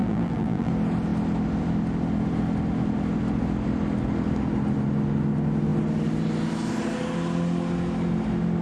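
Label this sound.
car engine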